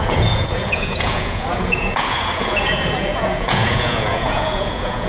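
Badminton rally on an indoor wooden court: sharp racket-on-shuttlecock hits every second or so, mixed with short high squeaks of shoes on the floor, in a hall's echo.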